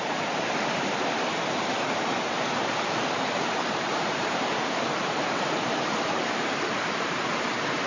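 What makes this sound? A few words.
river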